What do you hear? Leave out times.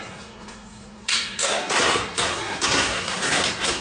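Stainless-steel deep fryer parts being handled: wire fry baskets and steel lids set into the tanks in a series of metallic clanks and scrapes, some ringing briefly.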